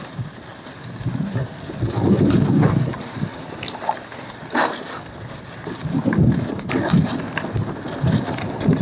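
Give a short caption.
Cube Analog hardtail mountain bike being ridden over a dirt trail.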